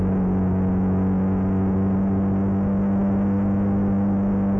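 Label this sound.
car engine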